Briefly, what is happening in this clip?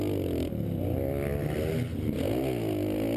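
Pit bike engine being ridden hard, revving up and dropping back over and over as the throttle opens and closes.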